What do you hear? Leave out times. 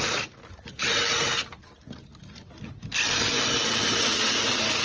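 Cordless drill with a masonry bit boring into the mortar (grout) joint of a compressed earth block wall.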